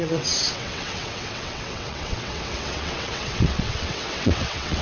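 Hurricane wind and heavy rain: a loud, steady rushing noise that starts abruptly, with a short voice sound at the start and two brief louder sounds about three and a half and four and a half seconds in.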